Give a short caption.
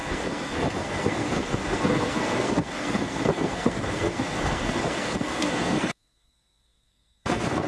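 Wind buffeting the microphone on the deck of a moving tour boat, over the boat's engine and water rushing past the hull.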